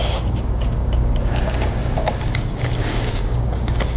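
Sliding paper trimmer's blade carriage cutting through patterned cardstock, a short scrape at the start, followed by light clicks and rustles as the cut paper pieces are handled.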